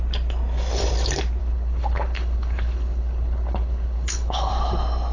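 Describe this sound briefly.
Close-miked chewing and crunching of a mouthful of yeolmu naengmyeon (cold noodles with young-radish kimchi).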